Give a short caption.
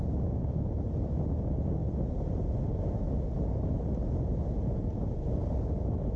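Wind buffeting the microphone: a loud, steady, low rumble with no clear pitch.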